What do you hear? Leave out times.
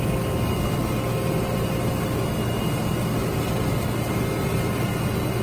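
John Deere combine harvester running close by while picking up and threshing windrowed grass: a loud, steady mechanical din of engine and shaking separator parts, with a few steady humming tones.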